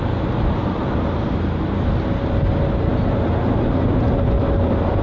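Steady low rumble of distant harbour and road traffic, with a faint steady hum coming in about one and a half seconds in.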